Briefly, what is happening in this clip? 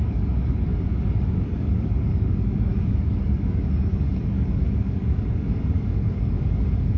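Steady low roar of a Boeing 737's jet engines and rushing air, heard inside the passenger cabin while in flight.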